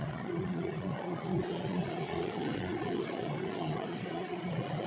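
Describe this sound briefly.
Steel spatula scraping and clinking against a kadai while stirring a thick masala paste.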